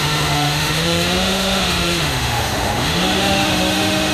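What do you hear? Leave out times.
Chainsaw cutting pine.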